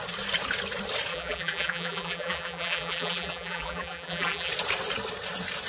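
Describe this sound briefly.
Water running and splashing.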